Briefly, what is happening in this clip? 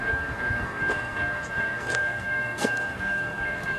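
Adelaide Metro 4000-class electric railcar standing at the platform: a steady high-pitched electrical whine over a low rumble, with a few faint clicks.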